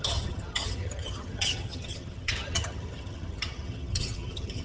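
A metal spatula scraping and clanking on a large flat iron tawa as a wet mound of chickpea curry is tossed and mashed. The strikes come in an irregular rhythm, about one or two a second.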